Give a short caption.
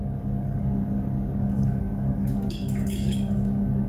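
Steady low hum with a pulsing undertone.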